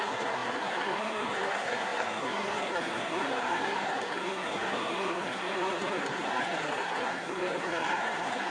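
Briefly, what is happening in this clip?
MAZ snowplough truck's diesel engine running, heard from inside the cab.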